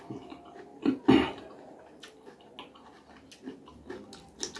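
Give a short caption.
Close-miked biting and chewing of fresh cucumber slices: many short, crisp crunchy clicks.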